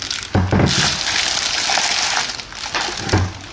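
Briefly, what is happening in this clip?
Clear plastic bag crinkling as a car amplifier is worked out of its wrapping, with cardboard packaging handled. Several sharp thumps are spread through it.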